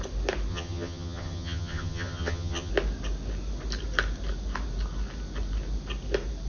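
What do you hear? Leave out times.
Close-miked crunching and chewing of frozen black sesame seeds mixed with passionfruit pulp: many small, sharp, irregular crackles.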